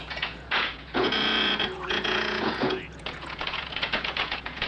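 A keyboard printing terminal clattering in rapid runs of clicks as keys are typed and the print head strikes. A steady pitched tone sounds for about a second and a half near the start.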